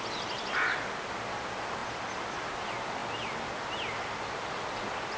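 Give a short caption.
Wild birds calling over a steady background hiss.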